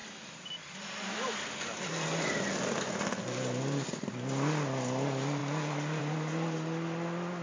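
Subaru Impreza rally car's turbocharged flat-four engine at full throttle as the car slides through a gravel bend, with gravel spraying from the tyres. From about halfway through, the engine note climbs steadily as it pulls away under hard acceleration in one gear.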